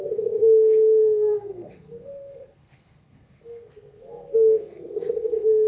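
Female puter pelung, a domestic Barbary dove, cooing: two long coo phrases, the second beginning about three and a half seconds in. Each opens with short rising notes, holds a long steady coo, and drops away at its end.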